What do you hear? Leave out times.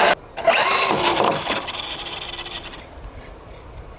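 Brushless electric motors of radio-controlled cars (a Losi Mini SCT and a Hobao Hyper 7) whining, rising and falling in pitch as they speed up and slow down, in several short bursts that cut off abruptly.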